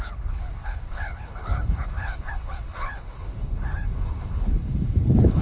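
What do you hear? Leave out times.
Canada geese honking over and over as a flock comes in toward the decoys.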